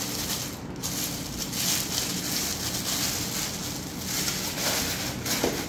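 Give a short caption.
Plastic packing bags rustling and crinkling in irregular bursts as wrapped statue parts are handled and shifted in a foam packing tray.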